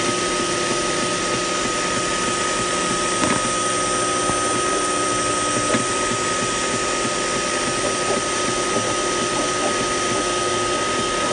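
FDM 3D printer printing a part: its cooling fan runs steadily with a constant high whine, while the stepper motors whir in lower tones that shift in short steps as the print head changes direction.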